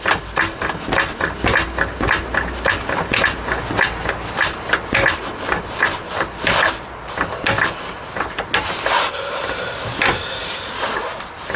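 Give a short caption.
Hand tools knocking and clanking on the metal parts of a car's rear suspension.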